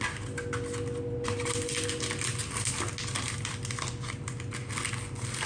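Foil Pokémon card booster packs crinkling as they are handled, in a run of irregular crackles.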